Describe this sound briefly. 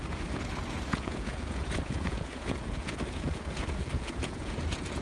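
Jeep driving in pouring rain with a tarp wrapped over it as a roof: steady wind buffeting and road rumble inside the cabin, with the billowing tarp overhead.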